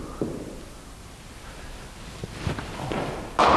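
A cricket bat striking a ball: one loud, sudden hit near the end, after a few faint taps.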